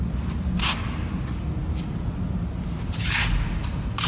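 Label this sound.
footsteps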